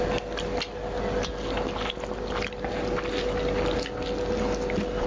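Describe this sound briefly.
Fingers mixing rice and curry on stainless steel plates, with chewing and many small clicks and squelches, over a steady hum.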